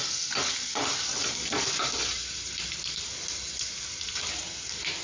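Hot oil sizzling in an aluminium kadai as a tempering of peanuts, dals, mustard seeds and dried red chillies fries, stirred with a slotted steel spoon. A steady hiss with scattered sharp crackles, several strong ones in the first two seconds.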